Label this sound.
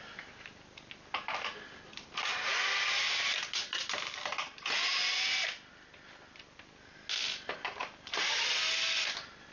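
drill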